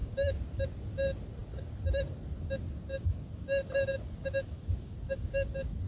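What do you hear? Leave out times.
Minelab Gold Monster gold detector beeping.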